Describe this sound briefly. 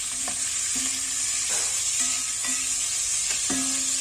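Chicken pieces sizzling steadily as they brown in butter and oil in an enamelled cast-iron pot. A wooden spoon stirs them, knocking against the pot a few times.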